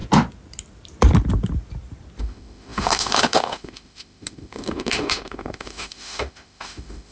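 Crinkling and rustling of a wrapper being handled, in several short bursts of sharp crackles with pauses between.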